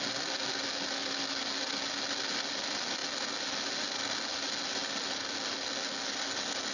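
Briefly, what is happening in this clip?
Milling machine running, its spindle turning the cutter as it mills a helical worm thread into a blank turned by a geared dividing head. A steady machine hum and cutting noise with a constant whine.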